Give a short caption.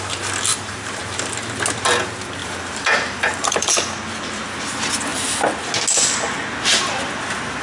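Scattered metallic clinks and knocks of a 4L60E transmission's steel pan being worked loose: the last pan bolts come out while the pan is held up by hand. There are about a dozen short, sharp taps at irregular intervals.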